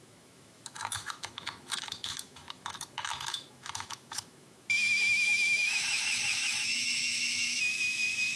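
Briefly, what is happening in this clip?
Light metal clicks and taps as the aluminium cover and screws of a mini engine are handled.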